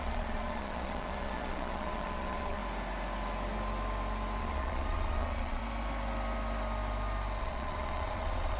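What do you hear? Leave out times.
Grapple truck's diesel engine running steadily, its pitch shifting up and down a few times as the engine speed changes.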